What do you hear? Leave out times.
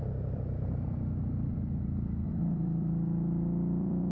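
Motorcycle engine running on the road.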